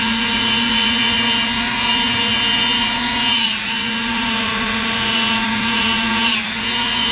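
Dremel rotary tool spinning an abrasive scrubby wheel against the concave section of a pocket knife's screwdriver blade: a steady motor whine that dips briefly in pitch about three and a half seconds in and again near the end.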